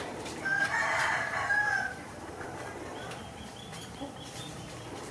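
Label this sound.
rooster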